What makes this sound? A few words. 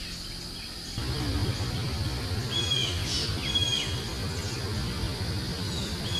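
bird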